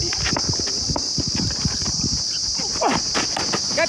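Cricket bat striking a weighted tennis ball with a sharp knock about three and a half seconds in, after a couple of fainter knocks earlier. A steady high-pitched insect chorus runs underneath throughout.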